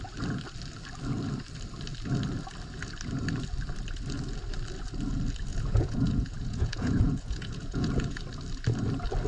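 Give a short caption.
Water surging past an underwater camera while snorkeling.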